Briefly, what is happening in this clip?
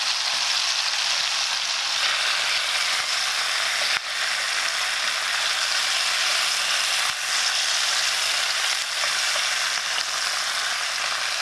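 Pork ribs sizzling steadily as they sear in a hot enamelled cast-iron pan, with occasional light clicks and scrapes of metal tongs turning the pieces.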